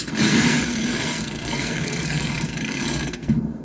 Sound effects > Other mechanisms, engines, machines
CLOCKMech-Samsung Galaxy Smartphone, CU Grandfather Clock Winding Nicholas Judy TDC
A grandfather clock winding.